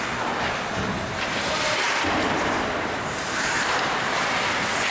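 Ice rink noise during a hockey game: a steady, loud wash of skates on the ice, sticks and the crowd around the rink.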